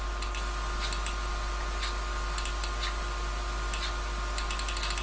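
Scattered light clicks from a computer mouse and keyboard while a value is entered in a dialog box, over a steady electrical hum.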